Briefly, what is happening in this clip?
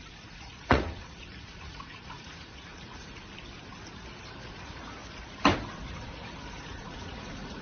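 Steady trickle and patter of water.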